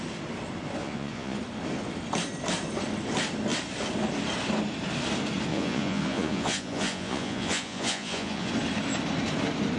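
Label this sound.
freight train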